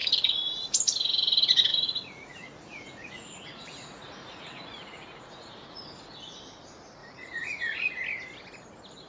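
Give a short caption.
European robin singing: four short phrases of fast, high warbling notes separated by long pauses, the last phrase the loudest and longest. Faint high notes continue in the gaps over a steady background hiss.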